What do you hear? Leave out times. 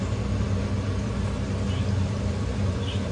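Pakora batter deep-frying in hot oil in a pan, a steady sizzle with a few small pops, under a steady low mechanical hum.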